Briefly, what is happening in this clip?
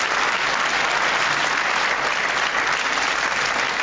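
Studio audience applauding steadily, a dense crackle of many hands clapping.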